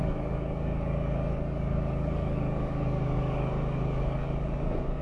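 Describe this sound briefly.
Suzuki Boulevard M50 motorcycle's 805 cc V-twin engine running steadily under way on an uphill climb, its note holding nearly even throughout.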